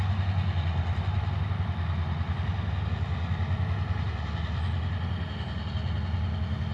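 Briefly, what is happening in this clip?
Diesel locomotives of a passenger train running in the distance: a low rumble that swells and dips and slowly fades as the train moves away.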